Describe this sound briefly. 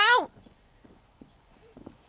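A small child's high-pitched squeals and calls.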